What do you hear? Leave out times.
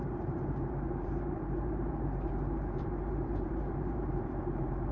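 Steady cabin drone of a Boeing 737-800 in descent, the engine and airflow noise heard from inside the passenger cabin, with a couple of faint clicks.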